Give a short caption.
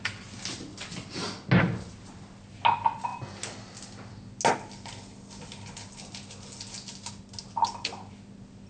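A glass and dishes being handled at a kitchen sink: a string of separate knocks and clinks.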